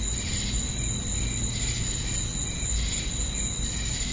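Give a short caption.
Ambient insect chorus: crickets chirping in a steady, evenly repeating rhythm over a continuous high-pitched trill.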